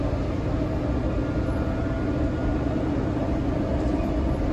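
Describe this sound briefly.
Cabin noise of a 2012 New Flyer D60LFR articulated bus under way: the Cummins ISL9 diesel and Allison B500R automatic transmission running with a steady low rumble and a whine.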